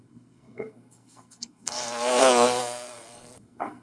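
A buzzy, wavering tone that starts abruptly about two seconds in and lasts under two seconds, after a few faint clicks: distorted audio coming through a video call from a participant's faulty microphone.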